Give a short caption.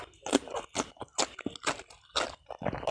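Close-miked eating sounds.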